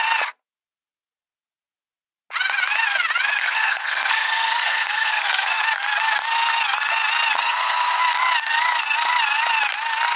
Close-recording of an electric pepper mill.
electric, motorized, pepper-mill